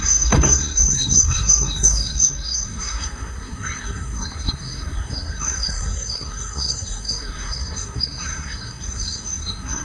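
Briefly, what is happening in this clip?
Small birds chirping faintly outside in quick series of high notes.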